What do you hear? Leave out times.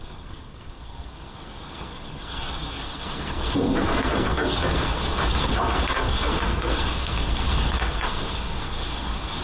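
Rain falling and dripping off a roof edge.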